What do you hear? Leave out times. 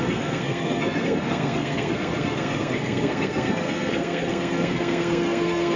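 Ro-ro ferry's engines and deck machinery running steadily during a docking manoeuvre, a constant mechanical drone.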